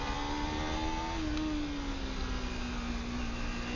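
Motorcycle engine running under way: its note climbs a little, drops about one and a half seconds in, then holds steady. A heavy wind rumble sits underneath it.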